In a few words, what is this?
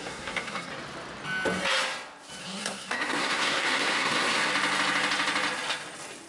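vibratory feeder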